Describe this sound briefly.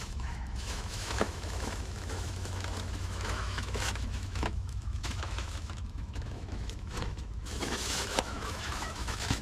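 Thin plastic takeout bags rustling and crinkling as they are handled and lifted out of a foil-lined insulated delivery bag, with scattered sharper crackles.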